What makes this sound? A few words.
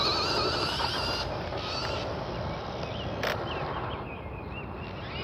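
RC car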